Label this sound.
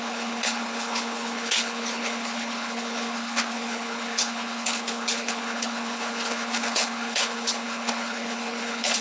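clicks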